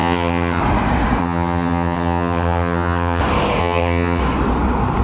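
Steady road-vehicle noise, a continuous rumble and hiss.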